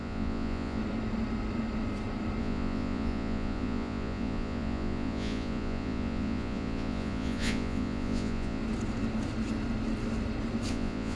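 Atlas marine engine being turned over slowly by an electric motor and reduction gear, not firing: a steady mechanical hum, with a few light clicks about five and a half, seven and a half and ten and a half seconds in. The engine is being motored to work out its rough spots while the oil pump lubricates the internals.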